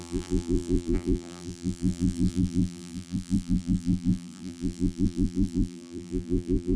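Spatula stirring chicken pieces in a stainless steel frying pan: quick knocking strokes against the pan, about six a second, in bursts of several strokes with short pauses, over a faint sizzle.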